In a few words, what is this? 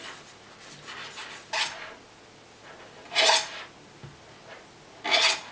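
knife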